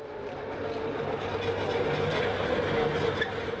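A small three-wheeled cargo vehicle's motor running as it drives up a road. The sound grows louder as it approaches and carries a steady whine.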